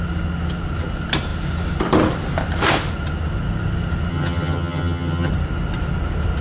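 A few sharp clicks and clatters of a hand ratchet with a 10 mm socket working a bolt on a car's plastic underbody cover, loudest about two seconds in, over a steady low hum.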